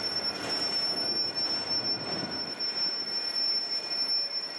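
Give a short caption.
Freight train of autorack cars rolling past, with a steady rumble and clatter of steel wheels on the rails.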